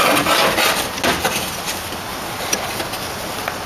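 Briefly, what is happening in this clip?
Metal parts of a waste oil burner's nozzle line assembly and hand tools clinking and knocking on a metal workbench as the assembly is taken apart by hand. Scattered light clicks, with a few louder knocks spread through.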